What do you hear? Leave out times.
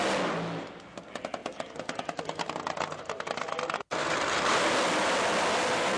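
Drag-racing funny car engines: a loud run.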